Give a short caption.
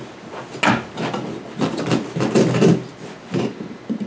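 Knife cutting through the cord strings still joining the two sawn halves of a 1920s tire, with rubber rubbing and scraping as the halves are worked apart.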